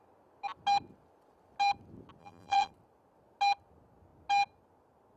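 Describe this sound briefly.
Garrett AT Pro metal detector in Pro mode giving a loud, short beep each time the search coil sweeps over a shallow silver coin.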